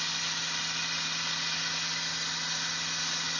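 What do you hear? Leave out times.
Sandblasting wood siding: the hiss of the blast stream from the nozzle, swelling and easing as it moves, over a steady engine drone from the blasting equipment.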